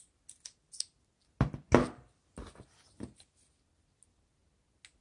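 Scissors snipping a plastic drinking straw into thin strips: a few quick, sharp snips. Then, about one and a half seconds in, louder knocks and rustling as the straws and scissors are handled on the table. Light clicks of plastic straws follow near the end.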